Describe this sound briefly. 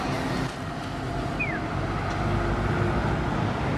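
Diesel engine of a Tosa Electric Railway K-MM116H route bus running as it drives through a junction, over steady road traffic.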